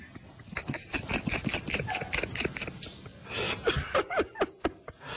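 A man laughing in short, stifled bursts, with a long breathy wheeze around the middle and another near the end.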